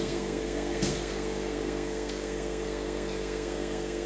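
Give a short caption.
Steady machine hum made of several fixed tones.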